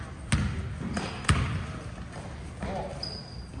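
Basketball bouncing on a gym floor: three sharp bounces within the first second and a half. A brief high squeak, as of a sneaker on the court, comes about three seconds in.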